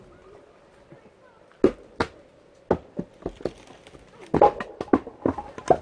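Sharp wooden knocks and thuds of cut firewood logs being handled and stacked. Two knocks come about one and a half seconds in, then lighter taps, then a louder quick run of knocks near the end.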